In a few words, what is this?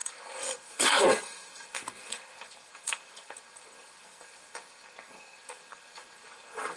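cough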